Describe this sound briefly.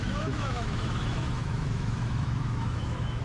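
Busy street traffic: a steady low rumble with several short vehicle horn toots, and people talking in the background.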